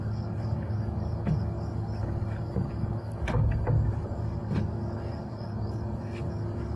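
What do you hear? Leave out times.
Insects chirping in a steady, evenly pulsing high trill, faint.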